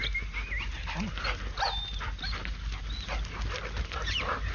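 Hunting dogs whining and yelping in excitement: a string of short, high, wavering cries, with one louder yelp about two seconds in.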